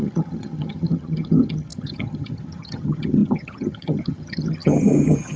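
Small waves lapping and splashing against a kayak's hull as it moves slowly along, with irregular light splashes and ticks. The wash of water grows louder about four and a half seconds in.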